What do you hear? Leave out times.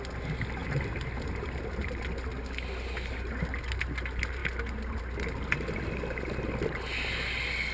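Muffled underwater noise heard through a camera's waterproof housing: a steady low rumble.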